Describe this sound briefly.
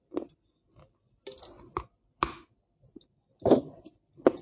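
Close-miked eating: crisp fried puri shells crunching and being chewed, with wet mouth sounds and irregular sharp clicks, some of them light clinks against a steel plate.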